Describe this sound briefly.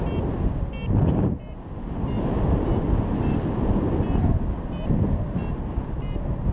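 Wind rushing over the microphone in paraglider flight.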